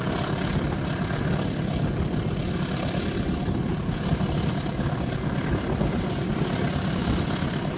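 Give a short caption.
CC203 diesel-electric locomotive's engine running under load, a steady low drone heard from the train over the running noise of the wheels on the rails.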